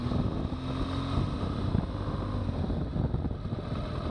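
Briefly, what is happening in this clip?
Wind buffeting the microphone of a camera on a moving BMW R1200GS, with its boxer twin engine running underneath.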